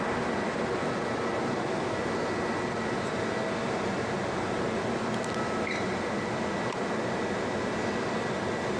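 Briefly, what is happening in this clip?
Steady ventilation hum filling a large hangar hall.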